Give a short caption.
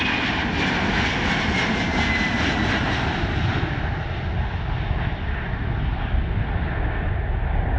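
Boeing 767-300F freighter's twin jet engines at takeoff thrust during the takeoff roll.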